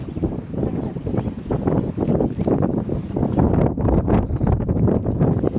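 Wind buffeting the camera's microphone: a loud, gusty rumble that rises and falls.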